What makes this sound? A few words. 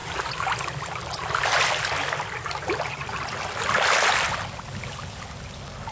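waves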